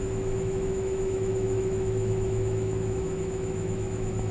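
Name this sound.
hum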